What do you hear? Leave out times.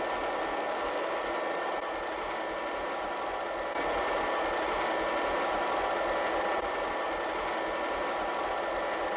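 Robot vacuum cleaner running.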